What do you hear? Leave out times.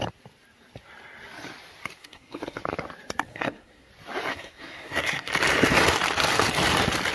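A hand rummaging among loose slate stones in a rock crevice, with scattered scrapes and clicks.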